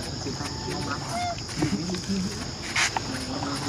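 Steady high-pitched drone of insects, with faint distant voices beneath and one short, sharp noise about three seconds in.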